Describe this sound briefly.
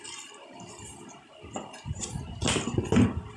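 Plastic bubble wrap crinkling and rustling as it is handled and pulled open.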